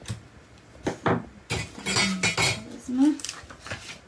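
A quick run of clinks and knocks from small hard objects being handled and set down on a desk, loudest around the middle.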